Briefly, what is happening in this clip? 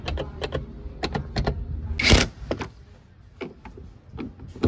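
Plastic clicks and knocks from car roof lamps being refitted: a lamp lens pressed into the overhead console and a screwdriver fastening the dome-light housing.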